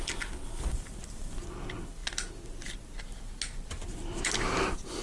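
Small clicks and scrapes of a screw-on battery cap being threaded onto the base of a vape mod, with the battery just put in.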